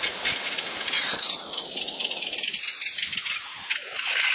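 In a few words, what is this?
garden cart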